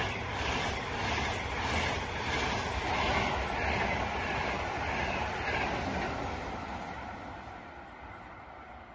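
Frecciarossa high-speed electric train passing at speed: a loud, continuous rushing noise with a rhythmic clatter as the wheels run over the rail joints. It fades steadily over the last few seconds as the train pulls away.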